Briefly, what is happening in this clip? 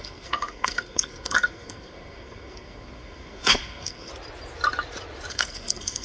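Hatchet splitting kindling on a log chopping block.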